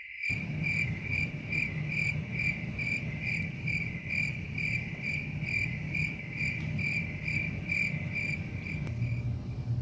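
Cricket chirping: a steady high pulsing, about three pulses a second, that fades out near the end, over a low room hum.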